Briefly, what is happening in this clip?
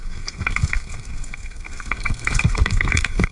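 Mountain bike clattering down a rocky trail: tyres crunching over loose stones and the frame, chain and components rattling with every bump, over a heavy low rumble. It gets louder and rougher over the rougher stretches.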